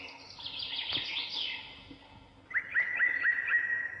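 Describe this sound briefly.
Birdsong.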